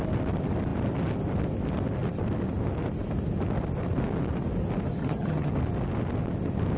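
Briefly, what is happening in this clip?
Steady, loud road and wind noise from a vehicle moving at speed, with wind rushing over the microphone and a low rumble underneath.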